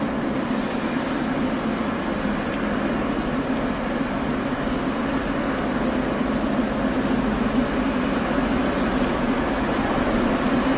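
Steady, loud rumble and hum of an underground metro station, with a train standing at the platform.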